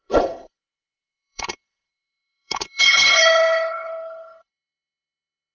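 A short low thump, two quick clicks, then a loud bell-like ding that rings with clear overtones and fades out over about a second and a half.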